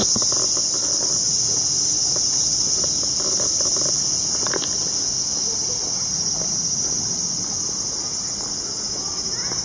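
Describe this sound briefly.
A chorus of cicadas buzzing steadily, a high-pitched drone.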